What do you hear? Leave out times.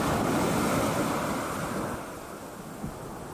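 Ocean surf: waves breaking and washing in.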